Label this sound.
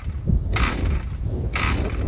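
pull starter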